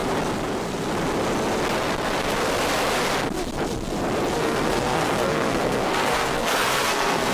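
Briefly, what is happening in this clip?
FPV racing quadcopter's four brushless motors (2204 2300kv) and 5-inch bullnose props whining, the pitch sliding up and down with the throttle, under rushing wind on the onboard camera's microphone.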